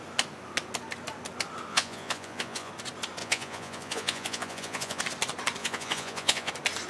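A barefoot dancer's steps and stamps on stone paving: sharp, irregular slaps a few a second, coming thicker in the second half.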